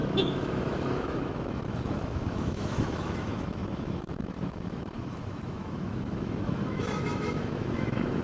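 Street traffic noise: a steady rumble of passing vehicles, with wind on the microphone and a short high-pitched sound about seven seconds in.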